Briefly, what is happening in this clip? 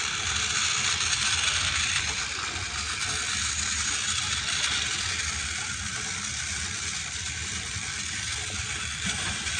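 Battery-powered Thomas & Friends motorized toy trains running on plastic track: the steady, high whir and rattle of their small motors and gears.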